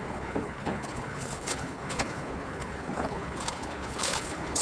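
International DT466 diesel engine idling steadily, with a series of sharp clicks and knocks as the truck's tilt hood is unlatched and swung open.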